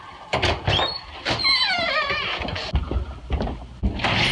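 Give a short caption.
Knocks and clatter with high wavering squeaks.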